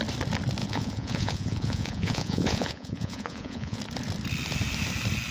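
Bicycle rolling fast down a rough dirt trail: tyres crunching over ruts and stones, the frame rattling, and wind buffeting the microphone. A steady high-pitched whine joins about four and a half seconds in.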